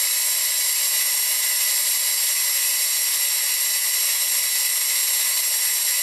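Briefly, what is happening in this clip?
Metal lathe running and turning down a metal shaft, the cutting tool taking a steady cut, with a steady high-pitched whine from the spindle and gears.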